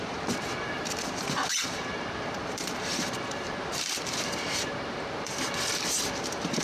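Polystyrene foam shipping boxes being handled and shifted against one another: a string of short scrapes, rustles and light knocks, the loudest about two seconds in, over a faint steady hum.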